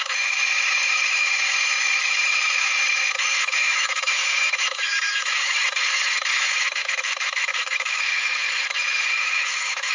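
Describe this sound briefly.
Anycubic Kossel delta 3D printer printing: its stepper motors whine steadily over the hiss of its fans as the effector makes constant short moves. There are two brief lulls in the motion, and a single faint click late on.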